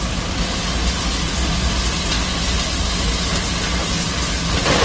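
Flour-dredged beef liver frying in hot oil in a cast-iron skillet, a steady sizzle over a low hum. Just before the end there is a sudden louder burst of crackling rustle.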